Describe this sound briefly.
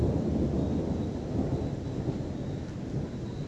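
Rolling thunder from an electrical storm.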